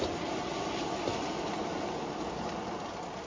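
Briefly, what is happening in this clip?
Street-stall wok stir-frying, likely fried rice noodles: a steady rush of the wok burner and sizzling food, with the metal spatula clacking and scraping against the wok many times.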